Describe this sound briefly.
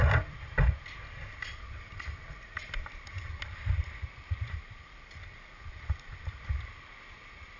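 Climber working up a poplar trunk on climbing spikes.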